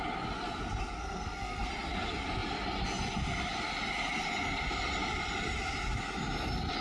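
Steam locomotive 60007 Sir Nigel Gresley, an LNER A4 Pacific, running slowly into a station: a low rumble with a steady high-pitched ringing above it.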